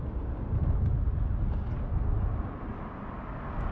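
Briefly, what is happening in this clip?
Wind rumbling on the microphone during a ride along a highway.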